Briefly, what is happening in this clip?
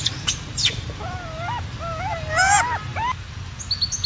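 Infant rhesus macaque giving short, wavering coo calls.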